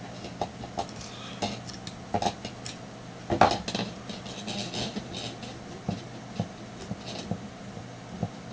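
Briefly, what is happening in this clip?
Pliers and thin leader wire clicking and scraping in short, irregular ticks as the wire's free end is worked back and forth to snap it off rather than cut it, leaving no sharp edge.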